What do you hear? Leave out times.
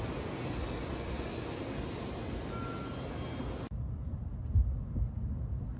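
A Shinkansen bullet train running alongside a station platform, a steady loud rush of wind and wheel noise.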